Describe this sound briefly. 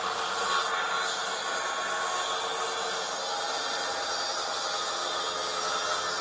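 Makita plunge saw running steadily and cutting a long strip off a board as it is pushed along a guide rail.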